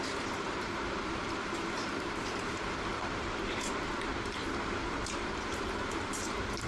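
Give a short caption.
Eating sounds of people chewing spicy chicken feet held in the hand: wet chewing and smacking with scattered small sharp clicks.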